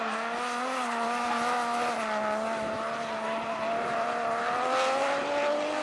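Drift car engine running hard at a steady pitch, rising slowly over the last couple of seconds, over tyre squeal from cars drifting sideways.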